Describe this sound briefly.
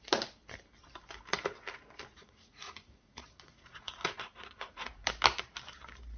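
Clear plastic binder pocket crinkling and rustling as it is handled and turned in a ring binder, with paper cards shuffled alongside: a run of irregular crackles.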